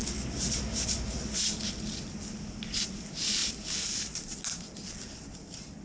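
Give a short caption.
Hand weaving on a floor backstrap loom with tree-bark fibre: threads rubbing and rustling as they are worked.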